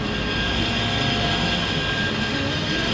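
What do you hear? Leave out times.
Inside a moving trolleybus.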